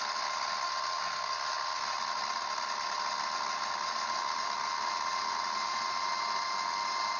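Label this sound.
milling machine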